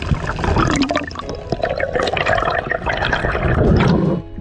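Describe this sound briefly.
Water sloshing, splashing and bubbling around a camera held just under and at the surface of the sea, with many small irregular splashes and gurgles.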